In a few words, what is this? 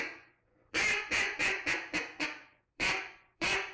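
duck call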